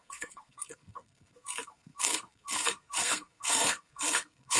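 Fabric being sewn on an electric sewing machine: faint clicks, then a regular run of short, scratchy sounds about twice a second that grow louder from about one and a half seconds in.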